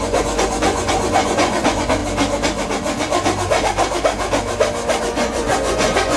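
A small fine-toothed hand saw cutting a piece of wood in a wooden sawing guide, with quick, even back-and-forth rasping strokes.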